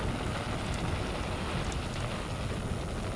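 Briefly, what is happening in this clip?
Large fire burning: a steady low rushing noise with scattered faint crackles.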